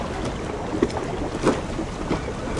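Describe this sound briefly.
Sea water lapping and small waves washing around a drifting block of ice, a steady wash of water.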